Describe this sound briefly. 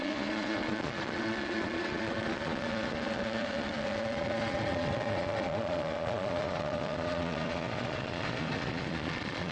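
BMW K1200S inline four-cylinder engine running under heavy wind noise on the move.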